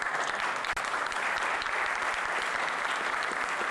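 Audience applauding steadily, a dense sustained clapping from a large crowd.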